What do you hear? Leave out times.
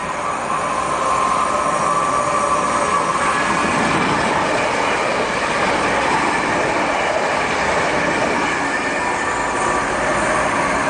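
Electric multiple-unit trains running through a station on the West Coast Main Line.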